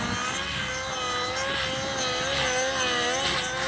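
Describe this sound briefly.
Nitro-engined radio-controlled helicopter (Goblin Black Nitro) flying: a steady engine and rotor whine whose pitch wavers up and down as it manoeuvres.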